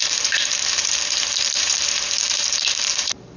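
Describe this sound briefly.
Breaded chicken strips sizzling in hot oil in a cast-iron skillet: a dense crackle with many sharp pops.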